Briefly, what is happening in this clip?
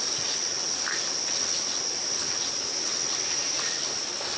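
An insect trilling.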